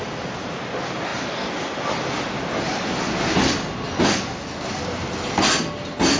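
Freight train of container wagons passing: a steady rumble of wheels on rail, broken by two pairs of sharp clacks, a little before the middle and again later on, as wheel sets cross rail joints.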